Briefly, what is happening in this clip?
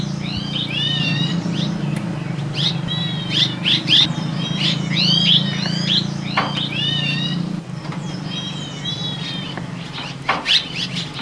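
Red-rumped swallows twittering: many short, curved chirps in quick runs.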